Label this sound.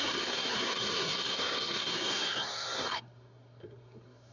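cordless drill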